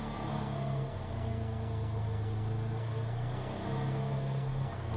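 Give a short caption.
Polaris RZR 900S side-by-side under way, its twin-cylinder engine running continuously, the pitch repeatedly rising and falling as the throttle is worked, heard from inside the cab.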